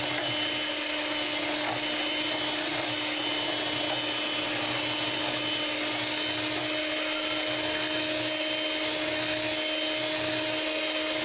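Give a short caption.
Electric hand mixer running at one steady speed with a constant whine, its beaters whipping egg whites and sugar into a French meringue.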